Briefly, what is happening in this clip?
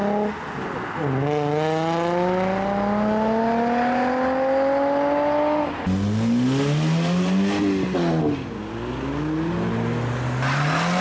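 Modified car engines revving hard and accelerating away, the pitch climbing through each gear and dropping at each shift. Later on one car is revved sharply up and down several times in quick succession.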